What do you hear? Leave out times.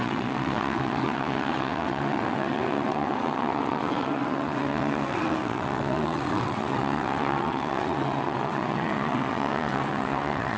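BriSCA F1 stock car's V8 engine running loud at low speed, its note rising and falling with the throttle.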